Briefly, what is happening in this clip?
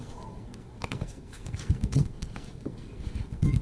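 Typing on a Microsoft Wedge Bluetooth keyboard: scattered, irregular key taps.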